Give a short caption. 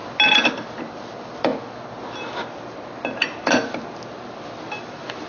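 Metal clinks and knocks of a chuck key being fitted into and turned in a four-jaw lathe chuck as the jaws are adjusted to center the workpiece.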